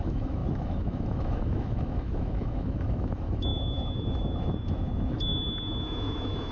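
Bicycle bell rung twice, about two seconds apart, each strike a single clear ring that fades slowly, over steady wind and riding noise.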